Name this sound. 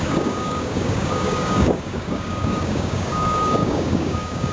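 reversing alarm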